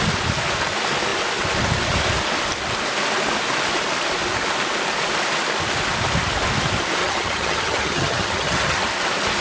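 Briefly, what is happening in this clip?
Rushing water of small waterfalls on a forest creek: a steady splashing hiss.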